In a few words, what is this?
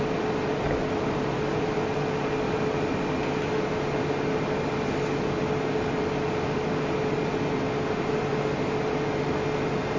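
machine hum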